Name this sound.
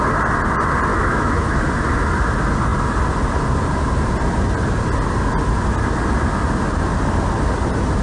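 ambient noise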